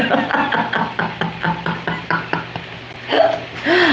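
A woman laughing in a run of short breathy bursts, about five a second, fading out over two and a half seconds, then a brief voiced laugh sound near the end.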